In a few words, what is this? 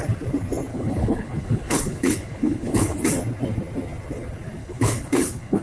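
train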